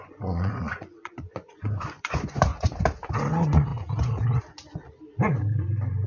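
Two dogs play-fighting, giving low growls in several rumbling stretches, one held over a second near the end, with sharp clicks and scuffling as they wrestle in the middle.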